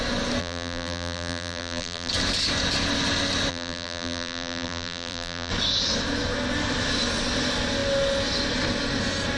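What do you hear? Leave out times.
Caterpillar 320 hydraulic excavator's diesel engine running steadily under digging load.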